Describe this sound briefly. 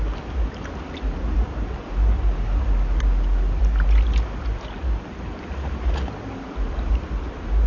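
Water sloshing and trickling in a steel bowl as a raw whole chicken is rubbed and rinsed by hand, over the steady rush of a flowing river.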